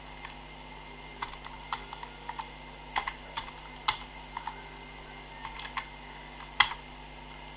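Computer keyboard being typed on: irregular single keystrokes at an uneven pace, one louder key strike near the end, over a faint steady electrical hum.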